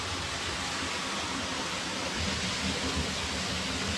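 Waterfall: water falling and splashing, a steady rushing noise.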